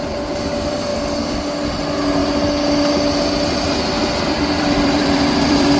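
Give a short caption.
Liebherr 746 crawler dozer's diesel engine running and working, with a steady tone that drops out and comes back several times as the machine changes load.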